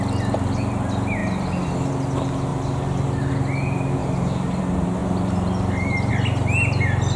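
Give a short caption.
Songbirds chirping and calling in short, scattered notes, with quick ticking trills higher up, over a steady low drone.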